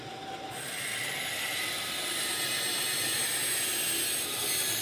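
Bandsaw running, with a steady hiss and a thin high whine that come in suddenly about half a second in and then hold steady.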